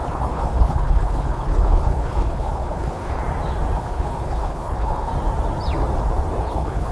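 Steady low rumble of outdoor background noise, with a few faint, short chirps from small birds; one chirp about five and a half seconds in sweeps downward.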